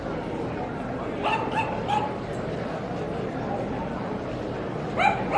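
A small dog yapping: three quick high-pitched yips about one and a half seconds in, then two more near the end, over steady crowd chatter.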